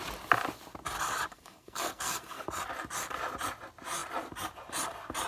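Marker pen writing on a cardboard box, a run of short strokes.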